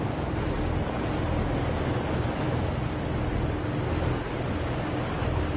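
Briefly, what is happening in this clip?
A boat's engine running steadily under way, a constant hum over the rush of water churned up in its wake, with wind on the microphone.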